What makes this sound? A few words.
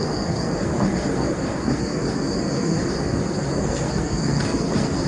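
insects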